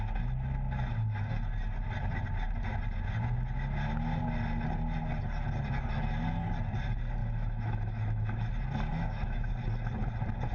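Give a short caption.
Polaris RZR side-by-side's engine running on board while driving a rough dirt trail.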